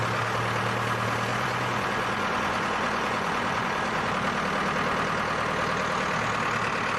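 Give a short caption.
Ford 675D backhoe loader's diesel engine running steadily while the loader hydraulics raise the front bucket and lower it again.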